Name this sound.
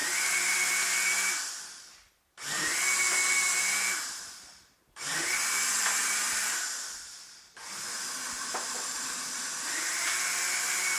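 blender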